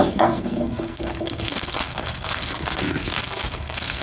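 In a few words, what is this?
shrink wrap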